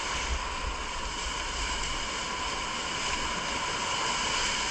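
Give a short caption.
Big-water whitewater rushing and splashing around a kayak, heard close up through an action camera, with wind buffeting the microphone.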